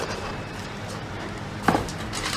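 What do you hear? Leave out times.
Plastic and cardboard packaging being handled as motherboard accessories are unpacked: scattered rustles and small taps.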